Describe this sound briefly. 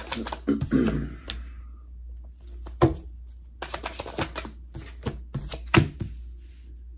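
Tarot cards being shuffled by hand: quick runs of papery card clicks, broken by a few single sharp knocks.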